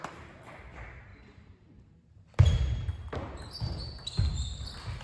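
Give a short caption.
Table tennis match play in a sports hall.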